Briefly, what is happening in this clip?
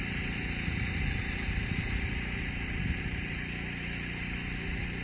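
A paraglider tow machine's engine runs steadily and grows louder as the tow gets under way.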